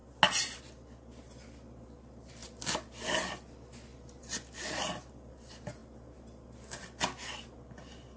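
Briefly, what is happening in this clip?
Chef's knife cutting a leek on a wooden cutting board.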